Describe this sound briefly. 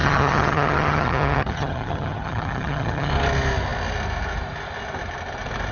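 Ford 6600 tractor's diesel engine running under load while pulling a disc plough through dry soil.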